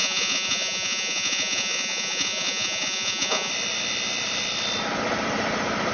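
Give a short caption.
Darex E90 end mill sharpener running, its grinding wheel sharpening the secondary clearance angle on an end mill's flutes, with a steady high-pitched whine.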